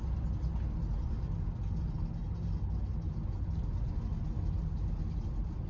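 Renault Trafic's 1.9 dCi four-cylinder turbo-diesel engine running steadily at about 2,000 rpm at roughly 40 mph, heard from inside the cab along with road noise.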